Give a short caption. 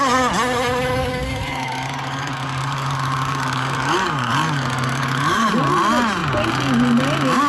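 Radio-controlled racing hydroplanes running flat out, their high-pitched motor whine sweeping up and down in pitch as the boats pass close and draw away. The nearest passes come several times.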